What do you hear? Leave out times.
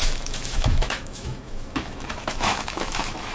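Crinkling, tearing and rustling of a 2015 Topps Chrome baseball card hobby box being unwrapped and its cardboard lid opened, in irregular soft rustles and small clicks.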